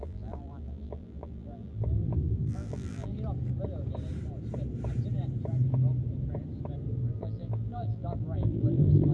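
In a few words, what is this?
car engine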